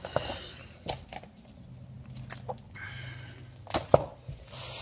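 Comic books being handled and set down: scattered light taps and clicks with soft paper rustling, and a short sliding hiss near the end.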